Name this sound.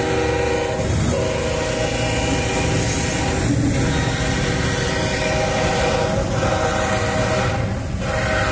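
train horn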